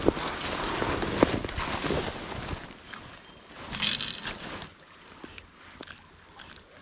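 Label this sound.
footsteps in leaves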